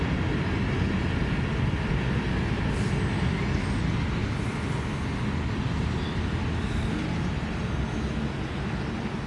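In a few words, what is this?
dog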